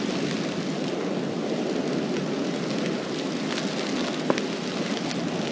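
Steady hiss of a snowstorm, with scattered faint ticks and one sharper click about four seconds in.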